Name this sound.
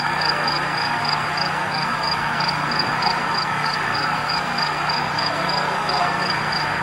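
cricket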